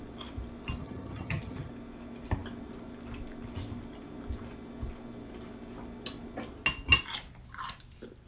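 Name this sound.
fork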